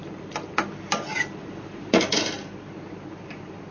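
A spoon stirring and mashing potato masala gravy in an aluminium kadai, clinking and scraping against the pan several times, loudest a little after two seconds.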